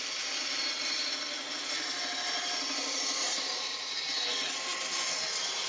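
Bandsaw cutting through a thick tabletop of glued end-grain wood blocks, the panel fed steadily into the blade; a steady sawing noise.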